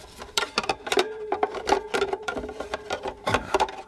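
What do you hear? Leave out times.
Irregular plastic clicks, knocks and scrapes as a small plastic portable TV is turned over on a bench and its battery compartment cover is slid and clipped into place.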